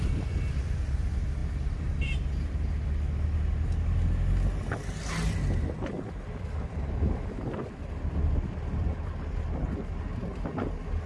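Steady low rumble and road noise of a vehicle driving along a road, heard from on board, with a brief rushing swell about five seconds in.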